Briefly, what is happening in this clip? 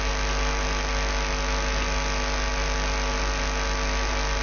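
Steady electrical mains hum and buzz at a low level, unchanging throughout.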